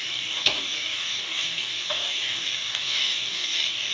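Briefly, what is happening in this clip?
Shredded cabbage and pointed gourd sizzling steadily as they stir-fry in a pan, turned by a spatula.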